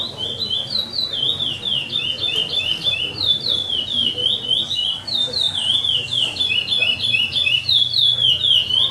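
A songbird singing a fast, unbroken run of high, downward-slurred notes in quick repeated phrases, loud and close.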